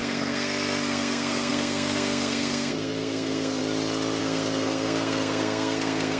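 Toro Titan Max zero-turn mower's engine running steadily as the mower drives across the field, with a slight sudden change in pitch about two and a half seconds in.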